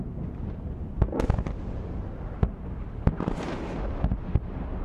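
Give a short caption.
Iron Dome interceptor missiles detonating against incoming rockets overhead.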